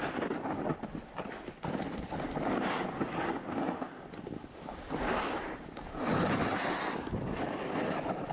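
Snowboard edges scraping and hissing across snow through a series of turns, rising and falling in repeated surges, with wind rushing over the microphone.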